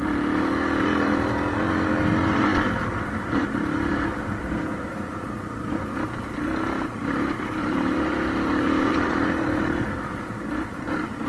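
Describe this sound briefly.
Motorcycle engine running on a dirt trail ride, its note dropping away and coming back several times as the throttle is closed and opened, with rattling and clatter from the rough ground.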